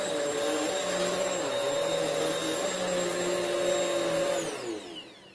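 Hoover Swivel XL Pet bagless upright vacuum running on carpet, with a new brushroll belt fitted. Its pitch rises and falls as it works. About four and a half seconds in it shuts off and winds down with a falling whine.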